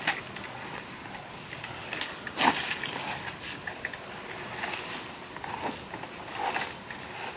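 Scattered soft rustles and knocks from a woven carrying basket and its strap being handled and shifted on dry, leaf-covered ground, the loudest a little under a third of the way in.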